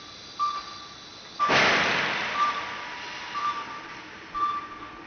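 A short, high warning beep repeats about once a second. About one and a half seconds in, a crash-test run gives a sudden loud crash that dies away over a second or so.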